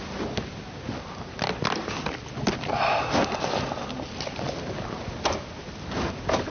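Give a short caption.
A few sharp clicks and knocks.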